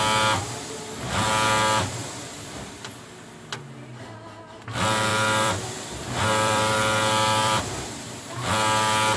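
Industrial sewing machine stitching in short runs: its motor whine starts and stops five times, each run lasting about half a second to a second and a half. A longer pause comes midway, with two faint clicks in it.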